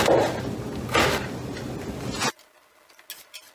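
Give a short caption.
Chef's knife chopping onion on a wooden cutting board.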